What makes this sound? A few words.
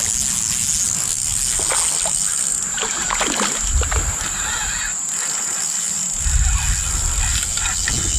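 kayak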